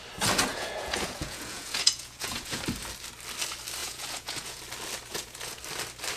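Packing wrap rustling and crinkling as it is pulled and handled, in uneven handfuls of noise, with a sharper crackle about one and a half seconds in.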